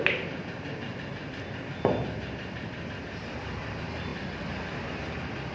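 Snooker balls: a sharp click as the cue ball strikes another ball about a third of a second in, then a duller knock about two seconds in as a ball hits the cushion, over a steady low hum of the hall.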